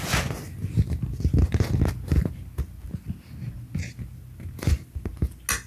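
Irregular clicks, taps and rustles of handling noise, loudest about one and a half seconds in, with sharp clicks near the end.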